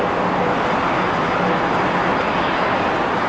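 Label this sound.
jet airliner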